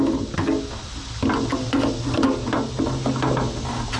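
Steel tongue-and-groove pliers clinking and knocking against a faucet's brass supply-line fitting and the stainless steel sink deck as the fitting is worked loose, an irregular series of sharp metal knocks with the sink ringing briefly after several of them.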